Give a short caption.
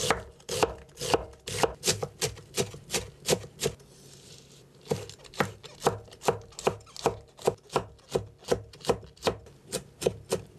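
Kitchen knife dicing carrot and other vegetables on a wooden cutting board.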